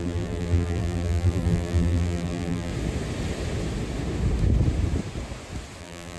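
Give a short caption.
Hurricane-force wind and torrential eyewall rain: a continuous rush of heavy rain with strong gusts buffeting the microphone in deep rumbles.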